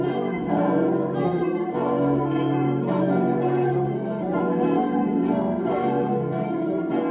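Full peal of four 1922 cast-steel church bells, tuned B, D, E and F-sharp, swinging together, with overlapping strikes several times a second that ring on. The low B bell stands out from the others, and the D bell's clapper has for some time struck mostly on one side only, which the uploader hears as poorly voiced.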